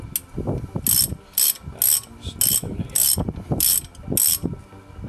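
Socket ratchet clicking in short repeated strokes about every half second as a brake caliper bolt is wound in, with a pause near the end.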